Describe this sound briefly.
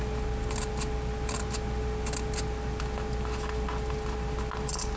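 Light clicks and taps from a miniature pistol magazine's small metal parts being handled and prodded with a pencil tip.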